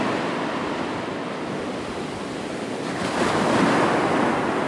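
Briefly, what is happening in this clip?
Ocean surf: waves breaking and washing ashore.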